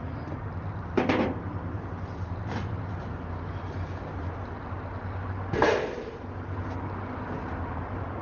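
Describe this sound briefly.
A steady low mechanical hum.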